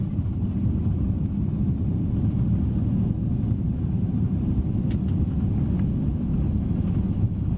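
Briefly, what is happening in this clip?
Cabin noise of a Boeing 777-300ER touching down and rolling out on the runway: a loud, steady, low rumble.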